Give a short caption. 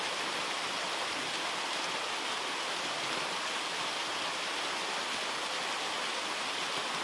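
Small waterfall pouring over rocks: a steady, even rush of falling water.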